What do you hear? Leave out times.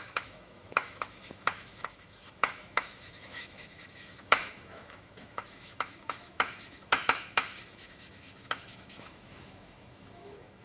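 Chalk on a chalkboard.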